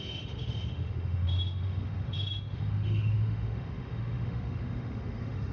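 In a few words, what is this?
traffic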